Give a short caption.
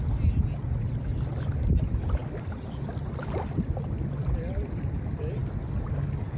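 Small lake waves lapping onto a sandy shore.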